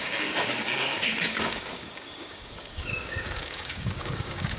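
Mountain bike tyres scraping and skidding on loose dirt, with two sharp scrapes about one and a half seconds in. Then wind rumbles on the microphone, with a couple of brief bird chirps.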